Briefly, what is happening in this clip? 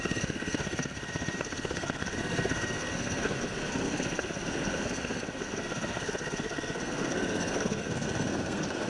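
Aircraft noise recorded on board: helicopter turbine and rotor running steadily with a constant high whine.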